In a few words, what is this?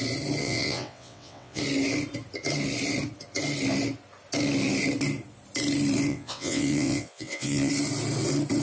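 machine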